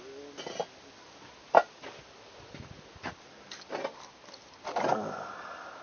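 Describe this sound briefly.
Scattered sharp knocks and clicks from bricks and bricklaying tools being handled on site.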